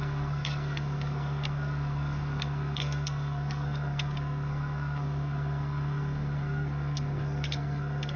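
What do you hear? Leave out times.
A steady machine hum, like a running fan or air-conditioning unit, with scattered light clicks and taps from hand tools and parts being handled in the engine bay.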